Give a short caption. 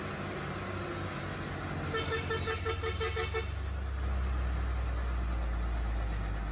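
Diesel engine of a Mercedes-Benz truck-and-trailer loaded with sugarcane, pulling up a steep climb and growing steadily louder as it approaches.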